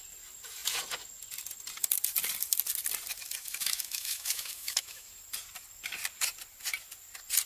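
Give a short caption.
Split green bamboo strips being handled and sorted by hand: light clacking clicks as the strips knock together, with bursts of dry scraping and rustling.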